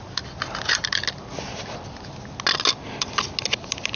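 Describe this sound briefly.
Clear plastic waterproof housing of a GoPro Hero 2 being handled as the camera is fitted into it and shut.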